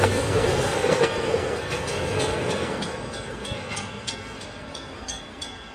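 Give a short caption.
Double-stack intermodal freight train passing close.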